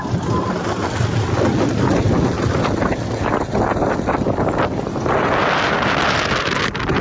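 Wind rushing and buffeting over the microphone of a rider on the moving Slinky Dog Dash steel roller coaster, with the train rumbling along the track underneath.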